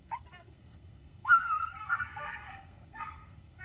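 A dog giving a series of short, pitched barks and yips with rising-and-falling pitch while running an agility course: two brief yips near the start, a louder string of barks about one and a half seconds in, and a couple more short ones near the end.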